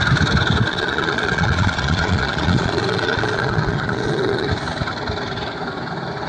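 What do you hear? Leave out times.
Passenger train pulling away around a curve: a low rumble of wheels on rail and the distant diesel locomotive.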